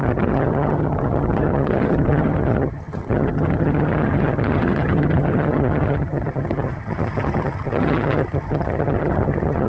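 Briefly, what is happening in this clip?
Wind buffeting a phone microphone outdoors.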